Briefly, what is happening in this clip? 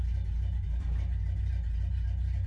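1964 Pontiac GTO's 389 V8 idling steadily as it warms up after a cold start, a low, even exhaust sound with no revving.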